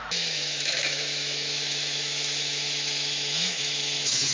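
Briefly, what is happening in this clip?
Engine of a loader-mounted tree spade running steadily, its pitch dropping and rising several times as the spade's blades are driven into the ground around a large tree.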